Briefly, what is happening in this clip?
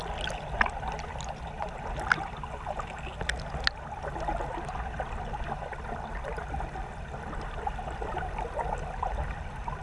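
River current heard through a submerged camera: a steady, muffled rushing of flowing water, dull and low with the high end cut off.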